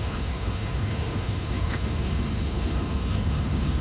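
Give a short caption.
A steady high-pitched insect chorus that never lets up, over a low, uneven rumble.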